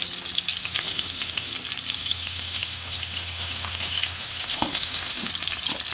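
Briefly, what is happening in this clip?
Whole beef large intestines (daechang), mushrooms and onion sizzling in rendered fat on a small tabletop grill pan, with occasional clicks and scrapes of metal tongs on the grill.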